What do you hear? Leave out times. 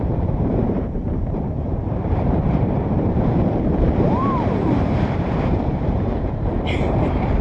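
Steady, loud wind rushing over an action camera's microphone during a paraglider flight.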